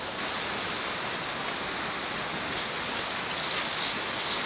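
Dry palm fronds rustling and crackling as they are handled, with one sharp crack nearly three seconds in, over a steady rushing outdoor noise.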